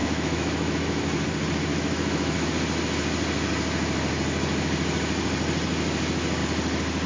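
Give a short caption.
Sawmill running with a steady, unchanging engine drone.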